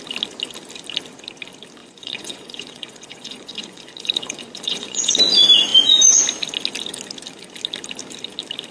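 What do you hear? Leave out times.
Water dripping, many small drip ticks over a faint wash of water sound.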